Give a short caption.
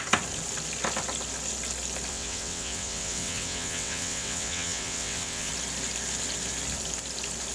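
Battered chicken strips frying in hot oil in a pan, a steady high sizzle.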